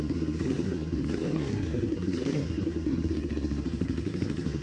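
Old Honda XR dirt bike's four-stroke single-cylinder engine running loud through an aftermarket exhaust, mostly at a steady idle, with a short rise in revs about one and a half to two and a half seconds in.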